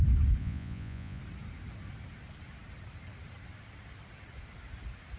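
Heavy rain falling steadily onto paved ground, with a loud low rumble that dies away about half a second in.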